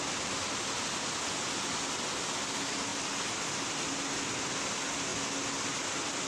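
Steady rushing of running water, with a faint low hum underneath.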